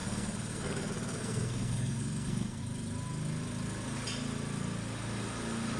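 Small diesel engine of a Microcar microcar running as the car pulls away at low speed, its note shifting up and down a little.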